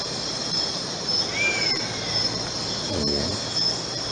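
Crickets chirring steadily in a high, thin band, with a faint short whistle near the middle and a brief murmur of a voice about three seconds in.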